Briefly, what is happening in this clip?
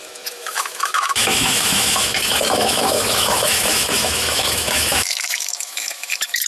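Water and old resin beads pouring out of a tipped water softener resin tank into a plastic 5-gallon bucket, the tank being emptied. Two pours.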